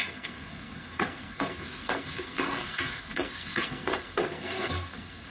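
Steel spoon stirring chopped onions frying in oil in a metal pot, knocking and scraping against the pan about ten times from about half a second in, over a soft sizzle.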